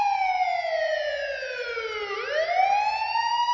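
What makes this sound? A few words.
police siren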